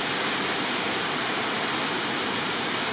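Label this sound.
noise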